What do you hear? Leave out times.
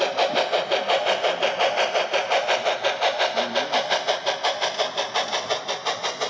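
HO scale model train running, heard from a flatcar riding in the train.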